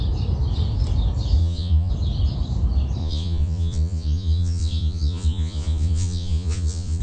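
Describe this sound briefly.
Small birds chirping again and again in the background, over a steady low rumble.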